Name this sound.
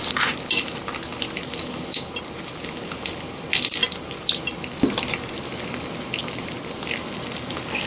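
frying food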